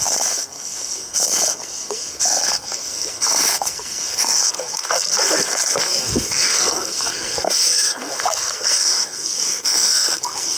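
Seawater splashing and sloshing right at the microphone as a golden retriever swims up alongside, in regular surges about once a second.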